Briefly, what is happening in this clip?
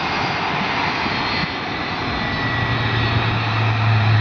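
Boeing 757-200's jet engine starting.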